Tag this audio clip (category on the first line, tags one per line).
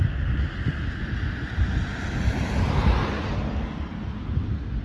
Soundscapes > Urban
traffic
vehicle
car